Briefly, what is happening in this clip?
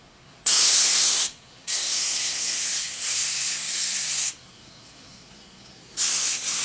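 Salon Line temporary hair-colour aerosol can spraying in three bursts.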